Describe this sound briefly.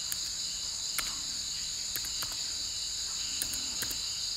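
Insects chirping steadily in the background, with a regular pulsing chirp over a continuous high trill. A few scattered sharp clicks.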